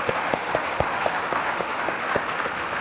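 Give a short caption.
Audience applauding.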